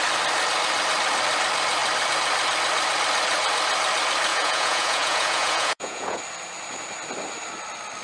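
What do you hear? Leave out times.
John Deere 8130 tractor's 9.0L six-cylinder turbo diesel engine running.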